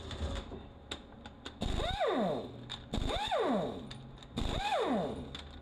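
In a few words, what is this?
air ratchet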